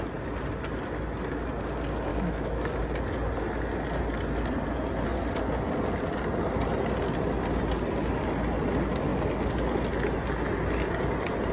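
Electric model train running past on its track: a steady rolling rumble of the locomotive and cars, with occasional light clicks of the wheels, a little louder from about halfway as the locomotive passes close by.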